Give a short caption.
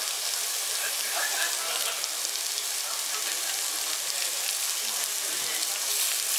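Raw lamb slices sizzling steadily on a hot cast-iron Genghis Khan dome grill, a bright, even hiss of meat frying.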